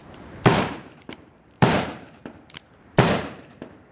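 Colt Single Action Army revolver fired three times, a little over a second apart, each shot ringing off and fading. Fainter clicks fall between the shots as the hammer is cocked for each one.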